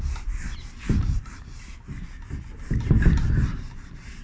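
Soft rubbing and scratching of handwriting, uneven, with a couple of louder swells.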